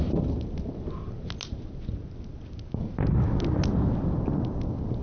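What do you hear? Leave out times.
Small wood campfire crackling, with sharp pops scattered throughout.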